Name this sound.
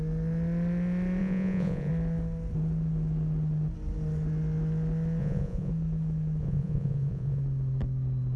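motorcycle engine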